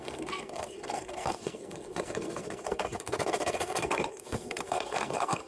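Irregular light clicks, taps and scrapes of hand tools and parts being handled, coming thicker around the middle.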